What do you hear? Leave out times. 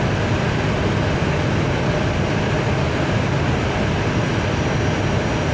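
Steady cabin noise inside an Airbus A319 cockpit while taxiing on a single engine: a low hum of the running engine and air-conditioning under an even rush of air.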